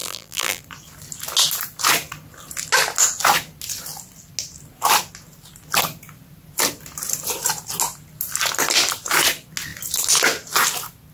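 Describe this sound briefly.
Hands kneading, pressing and folding a large glossy slime, giving a string of irregular wet clicks and squishes, some of them sharp and loud.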